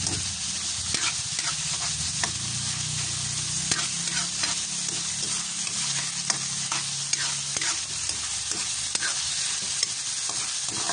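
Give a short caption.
Diced chicken sizzling in hot oil in a wok, with a steady hiss, while a spatula stirs and scrapes the pan, giving many scattered clicks and taps.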